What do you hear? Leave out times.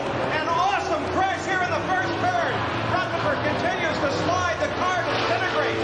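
Indistinct talking: voices run through without a break, but no words can be made out.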